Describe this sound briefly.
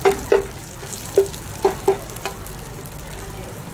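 Wooden spatula stirring and knocking against an enamel pot as curry leaves, pandan and sliced green chillies fry in oil, with a light steady sizzle underneath.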